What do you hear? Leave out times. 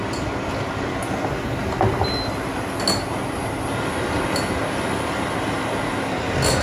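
Bosch electric hand mixer running steadily, its whisk beaters beating eggs in a glass bowl, with a sharp clink now and then as the beaters knock against the glass.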